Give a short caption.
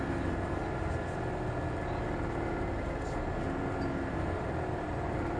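Volvo B7LA articulated bus's diesel engine and drivetrain, heard from inside the passenger cabin under way.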